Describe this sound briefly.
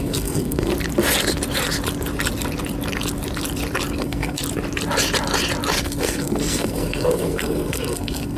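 Close-miked eating: mouth-full chewing and crunching of fried chicken, rice and raw salad leaves eaten by hand, with irregular wet clicks and crackles.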